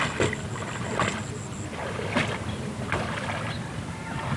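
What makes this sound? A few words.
water splashing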